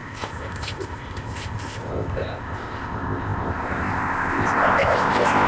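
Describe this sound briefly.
A passing vehicle.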